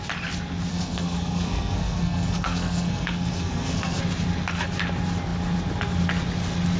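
A dog leaping after bubbles: about nine irregular sharp clicks and taps spread over several seconds, under a steady low hum.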